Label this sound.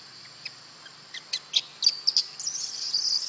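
birds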